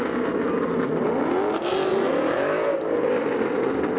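Ford Mustang engines revving and accelerating hard as the cars pull out, with loud exhaust. The engine note rises in pitch several times, most strongly in the middle.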